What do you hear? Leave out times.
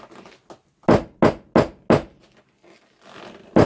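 Staple gun fastening an ATV seat cover.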